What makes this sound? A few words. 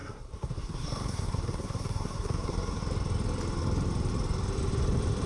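motorcycle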